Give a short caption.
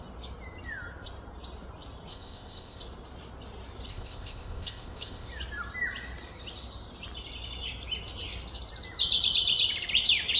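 Songbird singing.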